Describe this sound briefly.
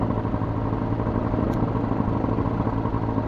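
Paramotor engine and propeller running steadily behind the pilot.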